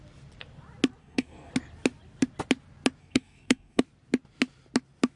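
A potter's flat wooden paddle beating the outside of an unfired clay pot to shape it. It makes sharp, regular knocks about three a second, with a brief pause about half a second in.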